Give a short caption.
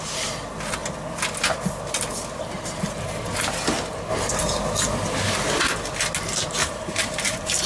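Poultry shears cutting into a roasted rooster: irregular snips and sharp metal clicks, some as the shears knock against the stainless steel roasting pan.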